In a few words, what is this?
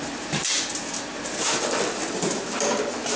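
dog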